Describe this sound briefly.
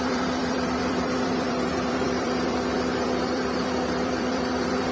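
Skoda Fabia 1.2 engine running steadily, with a constant whining hum from the accessory drive: the noise of the V-belt and its worn tensioner pulley bearing.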